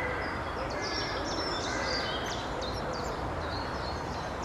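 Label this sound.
bird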